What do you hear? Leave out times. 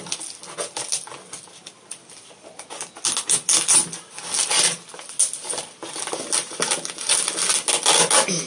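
Utility knife slitting the packing tape on a cardboard carton: a run of irregular scraping and tearing strokes.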